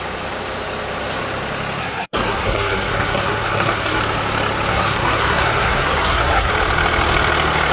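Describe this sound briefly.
A tractor loader's engine runs steadily while it hauls a loaded rail hopper wagon along the track.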